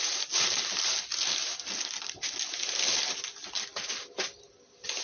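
Clear plastic bag crinkling as a rolled diamond-painting canvas is handled in it, dying down about four seconds in, then one short rustle near the end.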